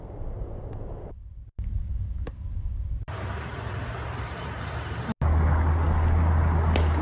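Outdoor background noise, a steady rush with a low rumble, made of several short clips that cut in and out abruptly three times.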